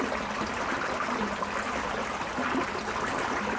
Beselich Niedertiefenbach, Brückenstr. - creek at bridge
sound of the little creek Tiefenbach, which gave this village its name, at nighttime. the creek is not in a good condition. the water is polluted and smells bad.
Beselich, Germany, 2 June, 23:30